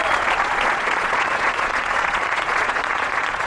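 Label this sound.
crowd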